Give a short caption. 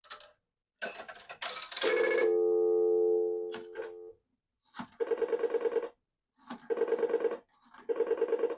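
Western Electric 1C1 single-slot payphone: knocks and clicks of handling.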